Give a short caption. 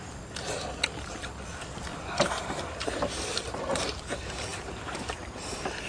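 Several people eating noodle soup: irregular slurping of noodles, with short sharp clicks of chopsticks against ceramic bowls.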